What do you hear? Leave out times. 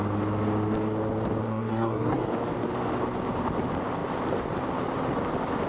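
Audi TT engine heard from inside the cabin at speed on a circuit.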